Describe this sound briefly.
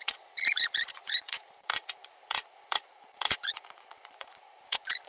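Small hammer tapping 27 mm nails into a wooden board to start them.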